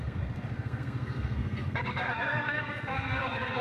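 Low rumble on the microphone with crowd murmur from the spectators. About halfway in, a voice starts talking and carries on.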